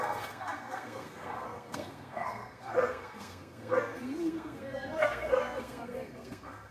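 A dog barking several times in short separate barks, over the voices of people nearby.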